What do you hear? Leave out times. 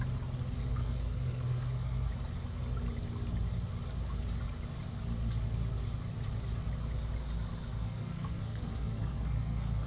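Steady trickling and running water of a koi pond, over a continuous low rumble.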